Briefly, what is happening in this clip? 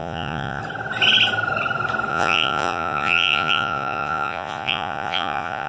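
Malinois Waterslager canaries singing.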